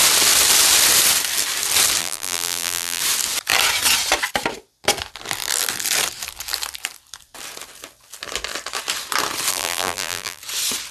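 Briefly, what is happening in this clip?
Black plastic takeout bag rustling, crinkling and tearing as food containers are unpacked, with plastic containers and lids clicking and knocking on the table.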